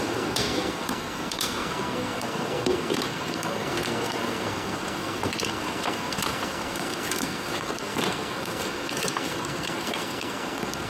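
Irregular sharp clicks and light knocks of plastic electrical connectors, clips and wiring harness being unclipped and handled in a car's engine bay, over a steady background hiss.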